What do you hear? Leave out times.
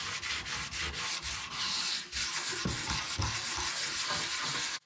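Sanding on a VW Type 1 sheet-steel engine cooling tin.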